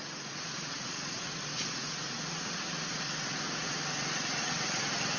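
A motor engine running steadily off-picture, its low hum growing gradually louder.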